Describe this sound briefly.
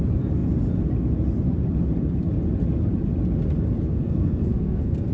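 Airbus A330-900neo's Rolls-Royce Trent 7000 engines and airflow heard from inside the economy cabin during takeoff: a loud, steady low rumble.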